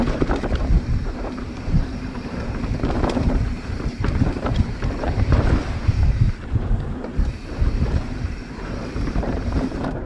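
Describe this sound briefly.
Mountain bike riding down a dirt singletrack: wind rushing over the microphone, with tyres on dirt and the bike rattling over bumps in frequent short knocks.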